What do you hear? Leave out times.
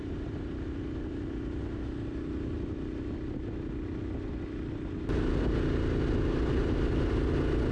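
Triumph Street Scrambler's 900 cc parallel-twin engine running at a steady cruising speed on the open road, over road noise.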